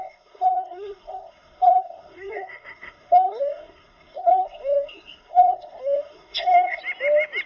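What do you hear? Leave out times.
Greater painted-snipe calling.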